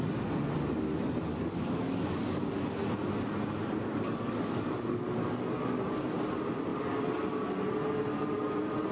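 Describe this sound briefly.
Shin-Keisei 100-series electric train with nose-suspended traction motors running along the line, heard from inside the car. Wheels rumble steadily on the rails under a whine from the motors and gears that drifts slowly in pitch.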